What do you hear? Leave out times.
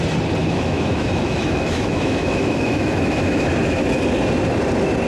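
Train of London Underground tube stock rolling past slowly, its wheels giving a steady high squeal over the rumble of the rails.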